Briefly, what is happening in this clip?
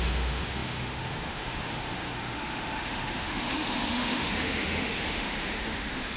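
Cars passing on a rain-wet street, with tyre hiss over a steady traffic noise.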